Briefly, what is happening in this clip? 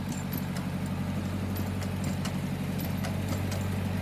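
John Deere 3020 tractor's four-cylinder engine running at a steady speed as the tractor is driven on gravel.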